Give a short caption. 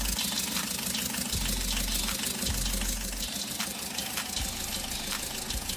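Engine sound of a toy backhoe loader: an idling, knocking engine noise, with a low bass beat pulsing on and off underneath.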